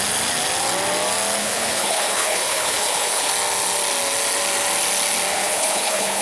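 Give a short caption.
Several demolition derby car engines running hard together.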